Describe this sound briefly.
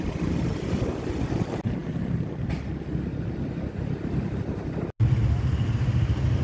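Motorcycle traffic heard from a moving motorbike: engine and road noise.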